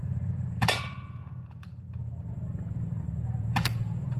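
Two sharp snaps from a spring-powered airsoft AK-47 (Skyma SM1003C) firing BBs, about three seconds apart; the first is followed by a short metallic ring.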